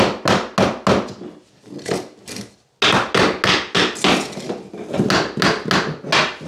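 Claw hammer striking a scrap 2x4 block to tap a tongue-and-groove pine floorboard into its neighbour: a steady run of wooden knocks, about three a second, with a short lull about halfway through before they resume.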